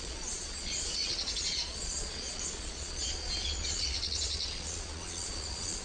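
Rural pond-side ambience: a steady high insect drone with short bird chirps repeating over it, and two brief rattling trills.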